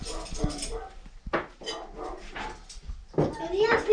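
A dog giving a few short barks and whines, with light clicks and knocks.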